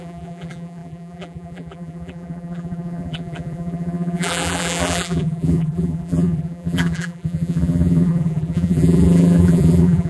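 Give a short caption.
Cordless driver with a socket bit running in several short bursts as it runs in the clutch bolts.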